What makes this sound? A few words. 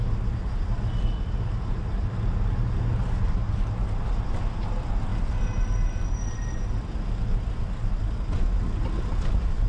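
road traffic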